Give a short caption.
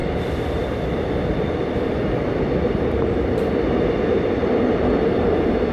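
Running noise heard inside the car of an AREX commuter train in a tunnel: a steady rumble of wheels on rails.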